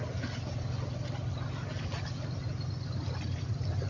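Airboat's engine and propeller running with a steady low drone.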